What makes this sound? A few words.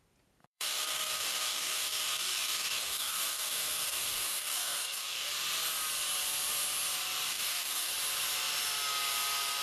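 angle grinder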